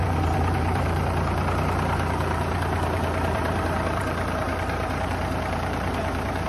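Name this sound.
truck engine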